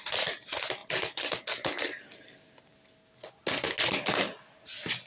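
A deck of oracle cards being shuffled by hand: a quick run of crisp card clicks and flutters for about two seconds, then after a pause two shorter runs.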